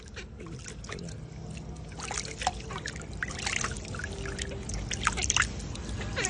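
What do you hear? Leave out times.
Water splashing and trickling in a shallow plastic tub as hands scoop and pour it over a baby monkey, in irregular splashes and drips.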